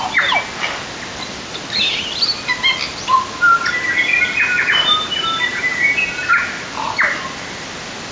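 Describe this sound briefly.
Several birds singing and calling: a busy scatter of short chirps and whistles, some sliding steeply down in pitch, at a moderate level.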